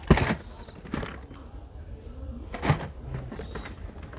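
Carded Hot Wheels cars in plastic blister packs clacking and rustling against each other as a hand rifles through a bin of them, with a sharp clack just after the start and another near three seconds in.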